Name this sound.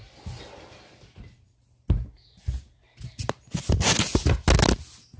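knocks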